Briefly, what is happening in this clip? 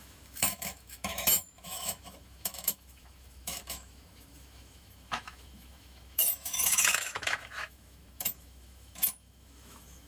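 Steel bicycle cassette sprockets and spacers clinking as they are set one by one onto a scale: a string of sharp metal clinks.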